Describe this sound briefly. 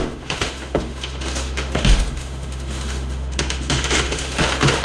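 Excavator's diesel engine running steadily while the building is torn apart.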